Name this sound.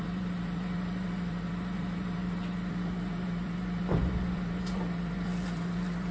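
cardboard crushing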